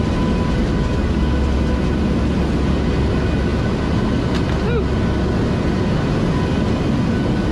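Steady drone of the four turboprop engines and propellers heard inside the cabin of a NOAA WP-3D Orion hurricane-hunter aircraft in flight: a strong low hum with a few faint steady whines above it.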